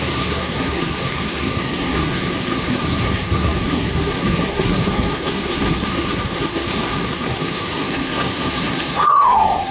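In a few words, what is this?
wind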